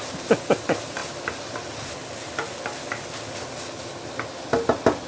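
Smashed-up small snappers frying in oil in a non-stick wok, sizzling steadily, while a wooden spatula stirs them and clacks against the pan at irregular intervals, with a quick cluster of clacks about four and a half seconds in.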